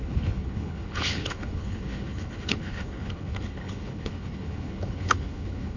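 A knife slicing a mango on a plastic bag: a few soft rustles and light clicks, one sharp click near the end, over a steady low rumble.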